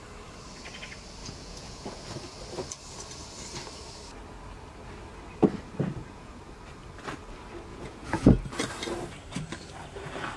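Metal spoon knocking and scraping on dough and a wooden board as walnut filling is dropped onto pastry triangles: a few scattered soft knocks, the loudest about two-thirds of the way in. Before that, a faint high hiss cuts off abruptly about three and a half seconds in.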